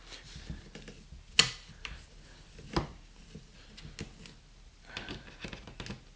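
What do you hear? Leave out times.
Hands handling plastic kayak fittings and fish finder cable: scattered light clicks, knocks and rubbing against the hull.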